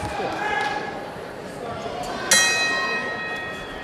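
Boxing ring bell struck once about two and a half seconds in, ringing out with several tones and fading: the signal that round three is starting.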